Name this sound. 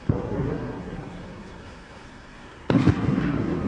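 thunder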